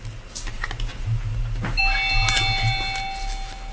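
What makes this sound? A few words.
trading cards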